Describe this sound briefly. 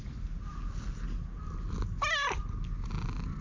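Domestic cat purring steadily at close range while being stroked.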